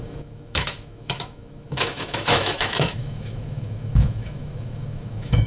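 Metal kebab skewers clicking and clattering as they are handled and laid on a tray while lamb chunks are threaded onto them: a few sharp clicks, a dense run of clatter about one and a half to two and a half seconds in, then two duller knocks, the last with a faint ring.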